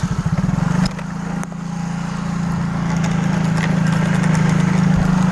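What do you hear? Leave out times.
Motorcycle engine running as the bike rides along, its sound dipping and picking up again several times.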